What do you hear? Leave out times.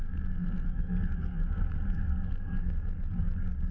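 Road bike rolling along asphalt at speed: a steady rush of wind over the bike-mounted camera's microphone mixed with the hum of the tyres on the road, with no changes.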